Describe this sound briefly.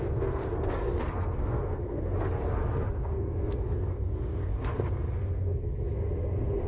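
Steady, loud wind and road rumble on a handlebar-mounted camera of a road bike riding along a busy road.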